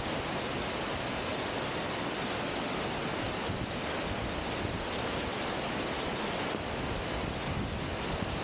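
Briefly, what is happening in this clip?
Steady rushing of a waterfall and the cascading mountain stream tumbling over rocks, an even, unbroken noise.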